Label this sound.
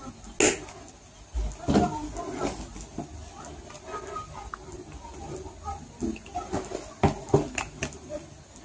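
pliers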